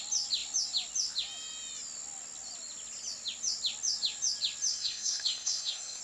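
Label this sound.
bird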